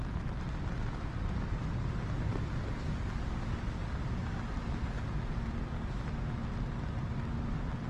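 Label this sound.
rain and traffic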